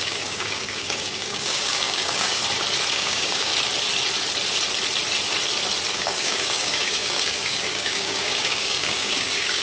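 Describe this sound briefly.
Turmeric-marinated pomfret fish pieces sizzling steadily as they fry in hot oil in a pan.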